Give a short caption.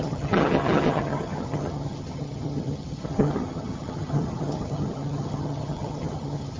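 Thunderstorm with steady rain and rolls of thunder.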